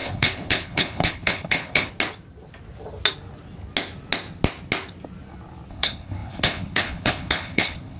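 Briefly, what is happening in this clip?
Hand hammer striking a knife handle held upright on a steel anvil post, seating the handle.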